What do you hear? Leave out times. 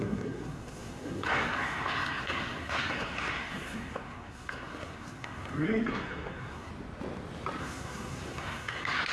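Wooden bokken practice swords knocking together in a few sharp, separate clacks, over indistinct voices in the hall.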